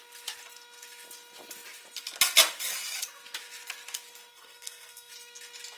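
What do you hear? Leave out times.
Handling noises of a plastic control box being set against a plywood panel: scattered knocks, taps and scrapes.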